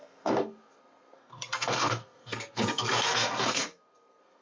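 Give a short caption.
Crockery and kitchenware being handled and moved about.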